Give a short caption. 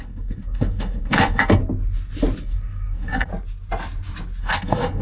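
Diagonal cutters snipping plastic wire ties off a boat's bilge wiring harness: a handful of sharp snaps.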